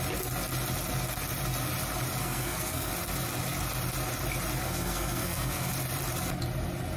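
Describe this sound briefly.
Steady low mechanical hum over pork and onions simmering in a pan, with a few light clicks of chopsticks against a glass bowl as egg is beaten.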